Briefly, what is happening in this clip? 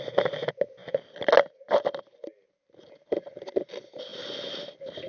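Close-up handling noise: irregular scraping, rustling and clicking bursts right at the microphone as the phone is moved and rubbed about, over a faint steady hum.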